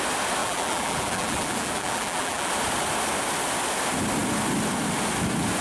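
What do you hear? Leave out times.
Heavy tropical downpour in a thunderstorm, rain falling steadily and hard.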